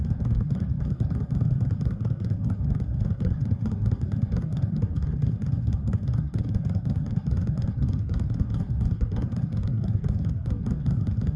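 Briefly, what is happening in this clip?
Harley-Davidson Milwaukee-Eight 114 V-twin, fitted with an S&S 475C cam and a Fuel Moto 2-into-1 exhaust, idling steadily and loudly with no revving.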